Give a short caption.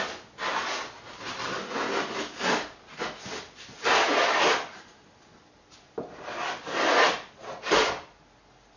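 A Stanley No. 50 combination plane cutting a bead along the edge of a wooden cladding board.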